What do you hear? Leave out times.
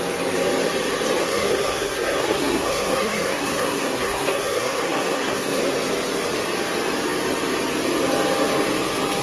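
Upright vacuum cleaner, the Columbus Dixon UZ806C, running with its brush head pushed back and forth over carpet: a steady motor whine with rushing air and the brush on the pile.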